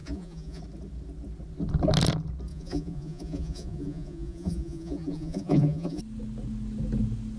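Electric trolling motor humming steadily at low speed, its hum shifting to a steadier, slightly higher tone about six seconds in as it changes speed. Two brief loud rushes of noise cut in, at about two seconds and near six seconds.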